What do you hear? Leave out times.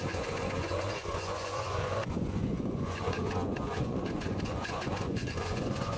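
Small engine of lawn-care equipment running steadily.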